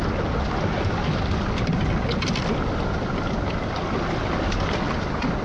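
Steady wind rumble on the microphone over the wash of the sea around a small boat, with a few light clicks.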